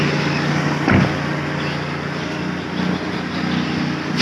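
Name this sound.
car door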